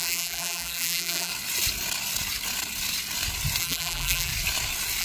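A red clay brick being rubbed in circles against a concrete floor, giving a continuous gritty scraping. A few low rumbles come in about two and four seconds in.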